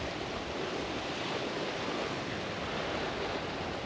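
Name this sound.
ocean surf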